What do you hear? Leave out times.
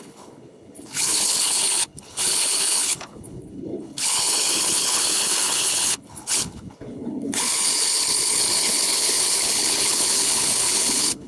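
Power drill with a flat spade bit boring holes into wooden ceiling-molding boards.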